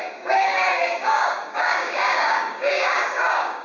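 A choral speaking team of school students reciting loudly in unison, a run of short, punchy phrases spoken together as one voice.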